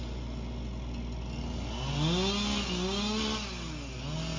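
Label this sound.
chainsaw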